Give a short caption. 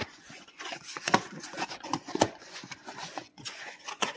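Cardboard shipping box being opened by hand.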